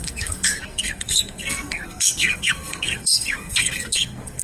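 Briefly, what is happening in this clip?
Cockatiels chattering: many quick, short high chirps and clicks.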